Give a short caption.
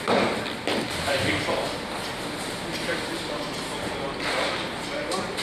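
Brief indistinct talking.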